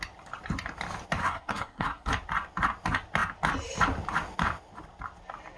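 Irregular light clicks and taps, a few a second, from small metal drill bits being handled and sorted at a drill-bit stand.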